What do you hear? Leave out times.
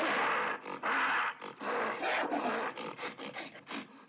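Gorilla vocalizing in a run of short, gruff calls.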